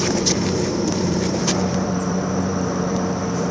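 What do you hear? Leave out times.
Insects trilling in a steady, high, continuous buzz.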